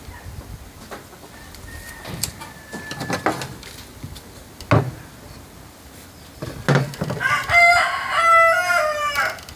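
A rooster crows once, a stepped call about two seconds long, near the end. Before it, a few sharp knocks of wood and tools being handled on a workbench, the loudest about halfway through.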